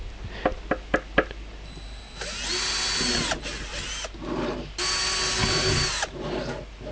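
Knuckles knocking about six times on a hollow 3D-printed PETG speaker cylinder, whose mostly hollow, lightly infilled wall is prone to resonance. Then a cordless drill runs in bursts as its bit bores holes into the top rim of the cylinder. The drill's whine drops in pitch as each burst winds down, and the drilling is the loudest sound.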